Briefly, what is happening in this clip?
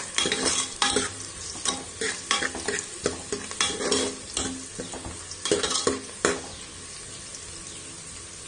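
Sliced onions sizzling in hot oil in a pressure cooker while a steel spoon stirs them, scraping and clinking against the pot.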